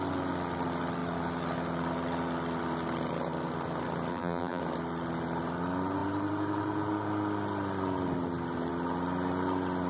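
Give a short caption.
Mudd-Ox Max IV amphibious ATV's engine running at low throttle as the machine swims.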